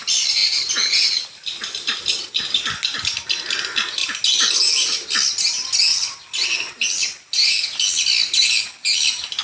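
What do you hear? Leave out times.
Swiftlet calls: dense, rapid, high-pitched chirping and twittering that goes on almost without a break, dipping only briefly a couple of times.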